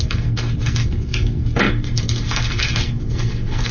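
Foil trading-card pack wrapper crinkling and being torn open by hand in a run of short crackles, with one louder crackle about one and a half seconds in.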